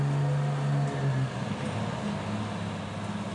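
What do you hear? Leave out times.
Fire rescue truck's engine revving as it pulls out and accelerates, its pitch shifting between gears.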